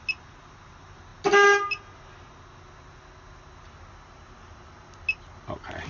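A single short vehicle-horn honk, about a second in, lasting under half a second. A couple of faint brief blips are heard before and after it.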